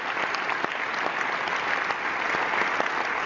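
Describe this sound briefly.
A large audience applauding, steady dense clapping throughout.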